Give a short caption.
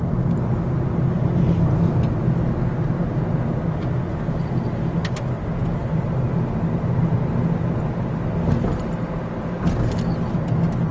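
Cabin sound of a Mazda Demio XD's 1.5-litre four-cylinder turbodiesel driving along: a steady low engine drone mixed with road noise. Scattered light clicks and rattles come from inside the car.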